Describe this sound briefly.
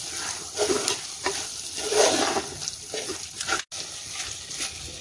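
A spatula stirring and scraping onions and tomatoes frying in a clay pot, in bouts of quick strokes, with a steady sizzle between them.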